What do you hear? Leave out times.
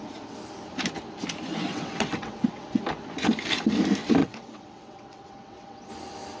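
Homemade scroll saw on its wooden pull-out frame being handled and pushed into its cabinet on metal drawer slides: irregular clicks, knocks and rattles of wood and metal.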